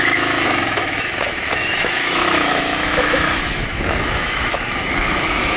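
Bajaj Avenger 220 motorcycle's single-cylinder engine running while ridden, its pitch shifting a little about two and a half seconds in. A steady rush of wind noise runs over it, with scattered small knocks and rattles from the rough road.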